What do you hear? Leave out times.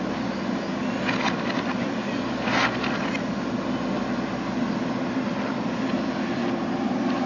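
JCB backhoe loader's diesel engine running steadily under load while the backhoe arm digs, with a few short, sharp clanks from the arm and bucket scattered through.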